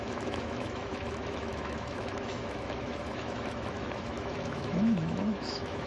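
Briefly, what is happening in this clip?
Taro and coconut-cream stew (ginataang gabi) simmering in a steel pot, a steady bubbling.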